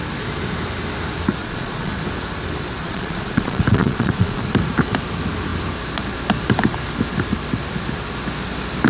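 Steady hiss with short, irregular clicks and taps, bunched from about three to seven seconds in and once more near the end.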